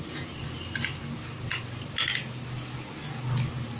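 A few light clicks and taps of plastic and metal parts as the wheel guard is fitted onto the head of an angle grinder, the loudest a double click a little after two seconds.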